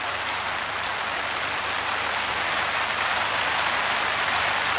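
Steady hiss of rain falling outside, with a brief small click near the end.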